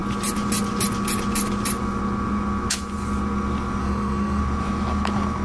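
Rubber pump bulb of an automatic buret squeezed by hand to fill it with titrant: six short, sharp sounds about three a second, then a single one a second later, over a steady hum.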